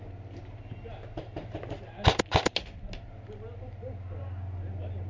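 A quick string of four or five sharp cracks about two and a half seconds in, typical of an airsoft rifle firing a few shots, over a steady low rumble.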